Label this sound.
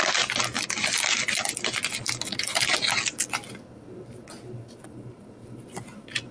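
card pack wrapper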